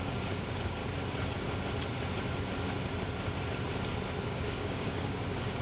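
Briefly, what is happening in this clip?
State Railway of Thailand GEA-class GE CM22-7i diesel-electric locomotive idling steadily while standing.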